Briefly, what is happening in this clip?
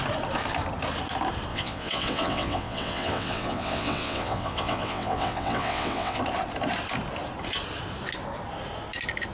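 Socket-wrench and wheel-bolt hardware clicking and clinking as a car's wheel bolts are tightened.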